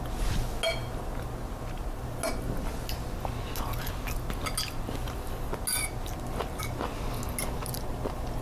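Close-miked chewing and mouth sounds of someone eating an omelette, with a scatter of sharp clicks from a fork against the plate and teeth.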